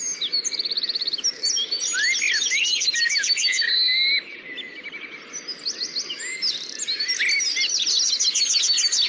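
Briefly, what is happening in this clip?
Birds singing: fast high trills and short gliding chirps over a faint steady hum.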